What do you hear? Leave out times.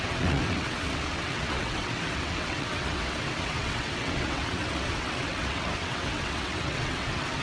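Steady loud hiss of industrial machinery, broken by a handful of short metal clanks.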